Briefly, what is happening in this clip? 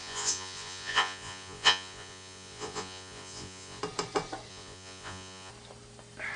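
A spatula scraping and tapping against a ceramic bowl and a steel mixer bowl, giving scattered light clicks and knocks.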